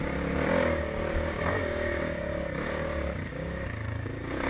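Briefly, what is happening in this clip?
Off-road motorcycle engine revving up and down under load as it is ridden over rough dirt track.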